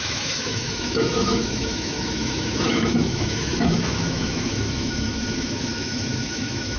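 Chicken pieces sizzling in a hot aluminium kadai, with a few short metal knocks as the domed lid is set on the pan.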